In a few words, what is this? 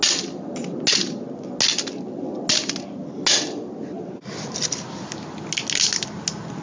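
phone smashing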